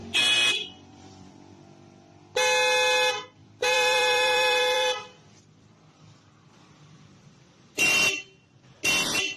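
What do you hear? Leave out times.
Hella snail horns and disc horns for cars and motorcycles sounded in turn: four quick toots.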